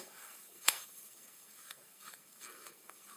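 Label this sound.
stamping tool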